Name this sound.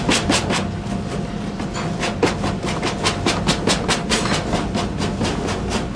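paper brushing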